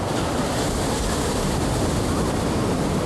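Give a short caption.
Surf washing onto a beach, a steady rushing noise, with wind rumbling on the microphone.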